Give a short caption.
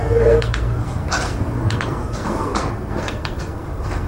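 Light clicks of remote-control buttons being pressed, scattered singly and in quick pairs, over a faint steady low hum.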